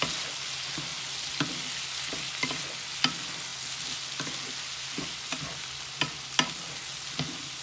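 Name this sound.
frying pan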